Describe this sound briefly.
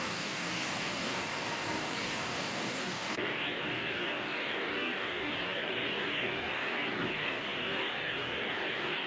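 Heidelberg Speedmaster XL 75 Anicolor sheetfed offset press running: a loud, steady mechanical whir and rush.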